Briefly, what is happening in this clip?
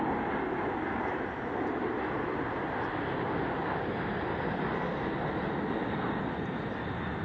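McDonnell Douglas C-17 Globemaster III's four turbofan engines, a loud steady jet rumble as the big transport banks past in a display turn.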